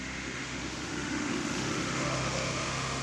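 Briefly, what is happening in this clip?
Outdoor background noise: a steady low hum.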